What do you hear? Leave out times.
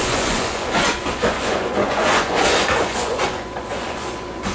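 Cardboard box being opened and unpacked by hand: flaps pulled open and inner cardboard packing lifted out, with repeated rubbing, rustling and knocks of cardboard, a few sharper knocks among them.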